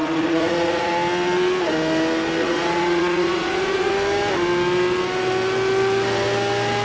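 Racing motorcycle engine accelerating under load, its pitch climbing steadily and dropping sharply at three upshifts, about every two and a half seconds.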